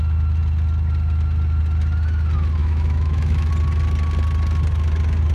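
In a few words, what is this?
tank engine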